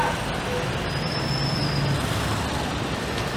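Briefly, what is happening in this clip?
City street ambience: steady traffic noise from passing vehicles mixed with background voices.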